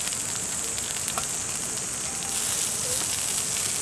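Thick-cut pork belly sizzling steadily on a thick iron griddle over a wood fire, with a few light clicks of metal tongs as the cooked pieces are lifted off.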